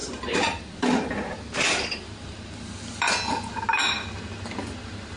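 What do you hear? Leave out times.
Wooden spatula and metal tongs knocking and scraping against a stainless steel wok while tossing fried rice noodles.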